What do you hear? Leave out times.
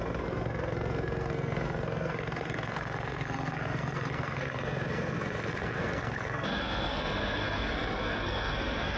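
Police helicopter flying low overhead, its rotor beating steadily.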